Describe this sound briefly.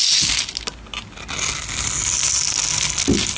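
Knife slicing through bars of dry soap scored into a grid, with crisp crunching and crumbling as the small soap cubes and slivers break away. It comes in bursts of strokes separated by brief quiet gaps.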